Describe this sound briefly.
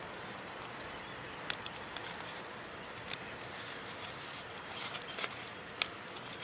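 Paper-backed adhesive film dressing being handled, giving scattered sharp crinkles and clicks over a steady background hiss.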